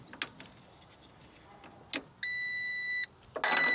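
Portable jump starter sounding its warning beep twice, each a steady high beep of under a second, after a few light clicks. The beeping flags a wrong connection to the van battery: the unit reads 'battery protected, unplug, start over'.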